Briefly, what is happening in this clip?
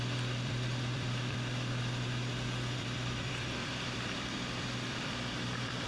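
Single-engine light aircraft's propeller engine droning steadily in cruise, heard from inside the cockpit.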